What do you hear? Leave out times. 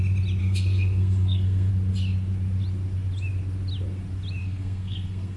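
Birds calling.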